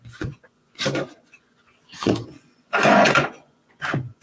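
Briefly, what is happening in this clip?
Handling sounds of card-stock candy bar holders and a glue pen being set down and moved about on a craft mat: about six short knocks and rustles.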